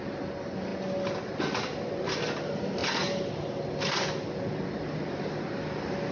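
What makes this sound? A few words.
hand truck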